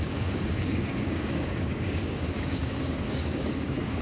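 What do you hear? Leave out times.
Amtrak passenger train cars rolling past at a grade crossing with a steady rumble of wheels on rail.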